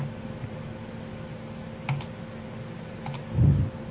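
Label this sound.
computer mouse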